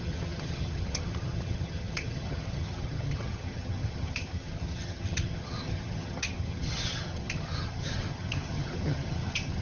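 Footsteps on a polished concrete floor: a sharp click about once a second, over a low steady hum.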